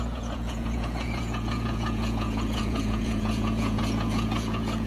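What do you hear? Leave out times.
Heavy diesel earthmoving machinery working.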